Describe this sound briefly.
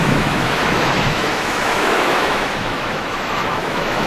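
Ocean waves breaking on the shore.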